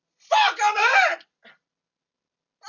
Speech > Solo speech
Complete Battlefields Vocal Sounds 1
Here is 1 of the complete set of soldiers yelling. This has some non uploaded sounds. Thought it might be easier for the consumer. Hope this helps with all your projects. If need a certain sound just reach out!
Scream, Battle, Vocal, War, Combat, Chatter, Army